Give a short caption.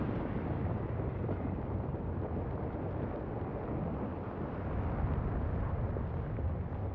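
Underwater volcanic eruption rumbling loudly. It comes in with a sudden blast.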